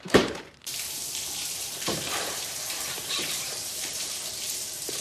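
A short, loud sound near the start, then a shower running: a steady hiss of spraying water.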